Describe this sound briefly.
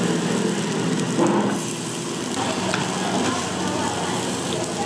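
Food sizzling as it fries in hot oil, a steady hiss with occasional light clicks and knocks of cooking utensils. The sound cuts out for a moment just after it begins.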